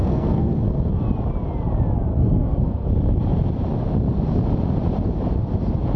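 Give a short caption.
Steady rush of airflow over the microphone of a camera riding on an RC glider in flight, with faint whistles that slide up and down in pitch.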